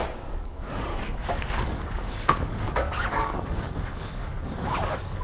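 Rustling of jacket fabric and light handling knocks, with a few faint voices in the background.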